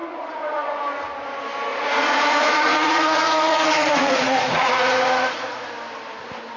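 Open-cockpit sports prototype race car driving past at speed. Its engine note grows louder and climbs in pitch as it approaches, drops in pitch as it passes about four and a half seconds in, then fades away.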